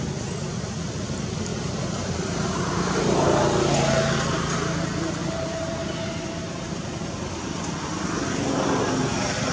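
Motor traffic running steadily in the background, with a vehicle passing louder about three seconds in and another about nine seconds in.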